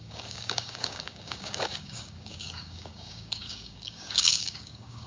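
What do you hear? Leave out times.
Potato chips being bitten and chewed: a series of sharp crunches.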